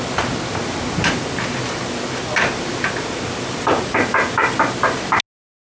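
Knocking on a glass office door: a few separate knocks, then a quick run of about seven knocks at roughly four a second, before the sound cuts off suddenly.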